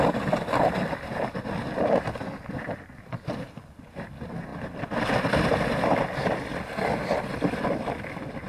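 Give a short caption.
Thin sheet ice cracking and crunching as a small motorboat breaks a channel through it, with the boat's motor running underneath.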